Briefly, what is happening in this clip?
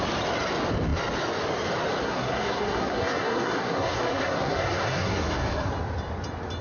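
Amtrak Hiawatha passenger train, led by a GE P42DC diesel locomotive, passing at speed with loud rushing wheel and rail noise.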